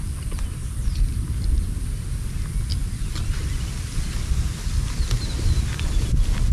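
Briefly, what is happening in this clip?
Wind buffeting the microphone.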